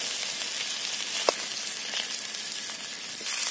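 Long-cut potatoes sizzling steadily in hot oil in a steel karahi. A single sharp click about a second in.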